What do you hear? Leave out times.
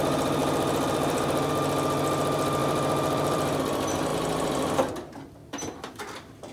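Electric domestic sewing machine running steadily at speed, stitching a straight seam through fabric and a paper-piecing template.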